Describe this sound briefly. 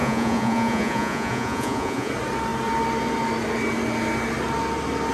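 Sanitaire commercial upright vacuum running steadily over carpet, its motor holding a steady whine over the rush of air.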